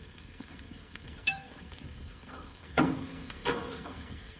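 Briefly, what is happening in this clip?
Food sizzling steadily in the heat, broken by a few sharp knocks and clatters of cooking utensils.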